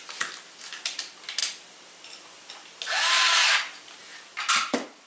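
Small electric screwdriver spinning up for under a second about three seconds in, with a rising whine, driving a small flathead screw into the polymer stock. Light clicks of handled parts come before it, and a sharp knock follows near the end.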